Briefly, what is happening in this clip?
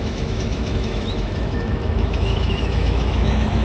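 Low, steady rumble of distant city traffic, slowly growing louder, with a few short bird chirps over it.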